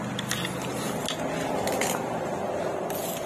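A few short clicks and knocks from a spinning fishing reel being handled on a hard table, over steady low background noise.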